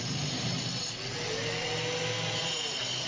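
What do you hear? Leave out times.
Handheld angle grinder cutting a chase into a brick wall: a continuous high-pitched whine and grinding through the masonry.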